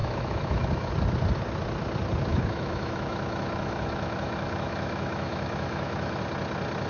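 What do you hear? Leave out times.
Volvo FM450 tractor unit's 13-litre six-cylinder diesel idling steadily.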